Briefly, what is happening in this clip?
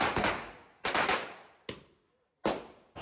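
Firecrackers going off.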